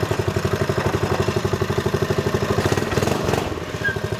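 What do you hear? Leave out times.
Dixon Terra minibike's small single-cylinder petrol engine running at a steady putter.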